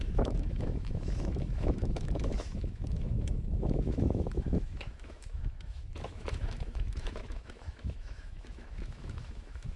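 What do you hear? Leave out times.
Mountain bike ridden over rough singletrack: tyres crunching on dirt, with clatter and knocks from the bike as it runs over roots and rocks, and a low rumble of wind on the microphone.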